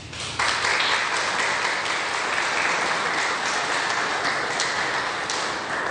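Audience applauding, starting just under half a second in and tailing off near the end.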